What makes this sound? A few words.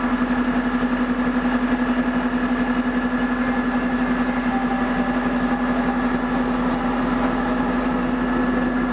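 diesel train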